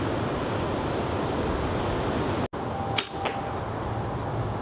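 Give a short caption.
Wind buffeting the microphone.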